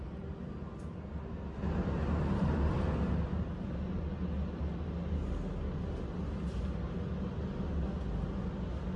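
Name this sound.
background noise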